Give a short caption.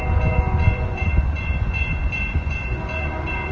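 Approaching locomotive's air horn sounding several long blasts for a grade crossing, over a low rumble.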